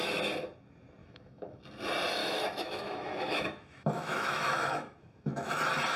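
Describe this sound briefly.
Hand scraper dragged across a wooden vanity top, rasping off the old finish. It comes as one long stroke, a short pause.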